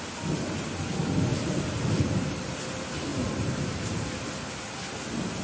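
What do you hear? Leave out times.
Heavy rain falling steadily.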